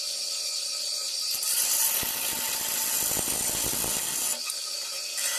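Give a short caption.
Vertical band saw running, its blade cutting through thin steel sheet.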